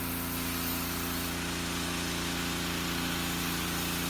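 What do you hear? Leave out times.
A pump draining the swimming pool runs with a steady low drone.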